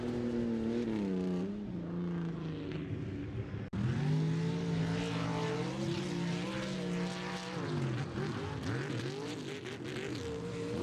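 Mud racing trucks' engines revving hard as they run through a mud pit, their pitch climbing and dropping over and over. There is a sudden break a little over three and a half seconds in, and the engine sound then picks up again at high revs.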